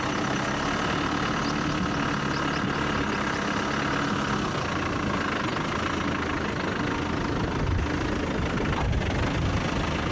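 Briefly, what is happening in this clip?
Off-road 4x4 engines running at low speed. First a Range Rover crawls up a rocky slope.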